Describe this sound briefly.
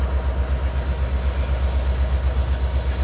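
Diesel freight locomotive working hard under load, a deep steady rumble with an even, rapid throb.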